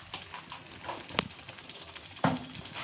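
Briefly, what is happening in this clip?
Thick pav bhaji bhaji simmering in a pan, crackling and popping as bubbles burst through the mash.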